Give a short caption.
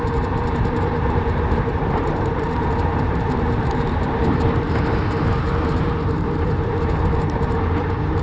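Electric bike on the move, with the motor's steady whine over road and wind noise.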